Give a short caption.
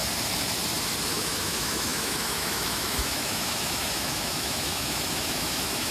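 Small creek waterfall pouring over a rock ledge into its plunge pool, heard up close as a loud, steady rush of splashing water.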